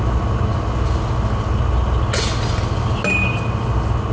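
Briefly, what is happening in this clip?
A few sharp knocks and clinks over a steady low rumble.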